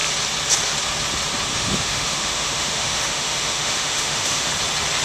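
Heavy diesel engines of a farm tractor and a grain truck idling steadily, with a few faint clicks.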